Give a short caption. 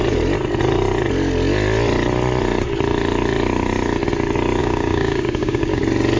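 Dirt bike engine under way, revving up and down with the throttle.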